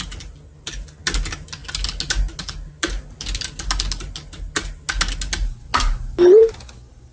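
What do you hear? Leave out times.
Typing on a computer keyboard.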